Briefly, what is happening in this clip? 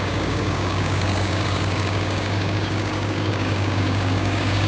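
Fiat 850 tractor's diesel engine running steadily under load as it pulls a trailer through water, with water churning around the wheels.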